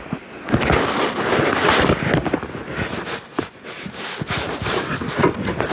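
Handling noise on a phone's microphone: fabric rustling and rubbing, with a rapid run of knocks and bumps as the phone moves against clothing.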